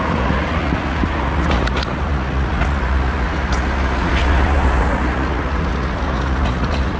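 Street traffic: vehicle engines and tyres on the road, with a low rumble that swells about halfway through.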